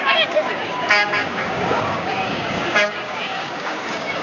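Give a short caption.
A vehicle horn tooted in four short blasts, the third a little longer, over crowd chatter and passing parade traffic.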